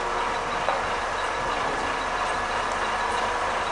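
Battery-electric city bus moving slowly toward its stop, a steady hum over street noise with faint steady whine tones.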